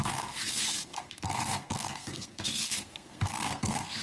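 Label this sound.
tape runner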